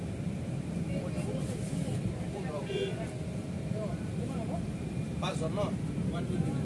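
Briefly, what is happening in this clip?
A city bus heard from inside the cabin while it drives: a steady low engine and road rumble.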